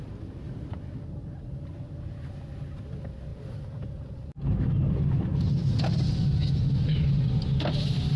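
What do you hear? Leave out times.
Car running and moving: steady low engine and road rumble heard from inside the cabin.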